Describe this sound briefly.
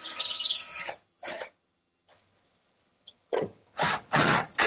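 Cordless drill/driver driving screws through the side of a gun vault to fasten it into the wall: three longer runs of the motor.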